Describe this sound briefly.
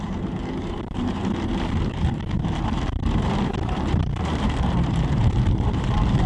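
Car cabin noise while driving on a wet road in the rain: a steady engine and tyre drone, with rain hitting the windscreen.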